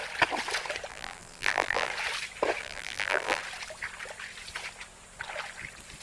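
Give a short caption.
Bull moose wading through a muddy swamp puddle, its legs and hooves sloshing and splashing in the mud and water in irregular bursts.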